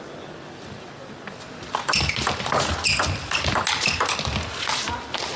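Table tennis rally: the celluloid ball clicking sharply off the rubber-faced bats and bouncing on the table in quick succession, starting about two seconds in after a quiet pause, the clicks thinning out near the end as the point finishes.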